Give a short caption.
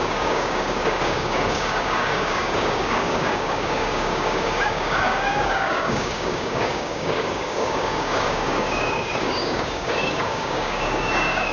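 Inside a moving New York City subway car, an R62A on the 1 train: a steady rumble and rattle of wheels on track.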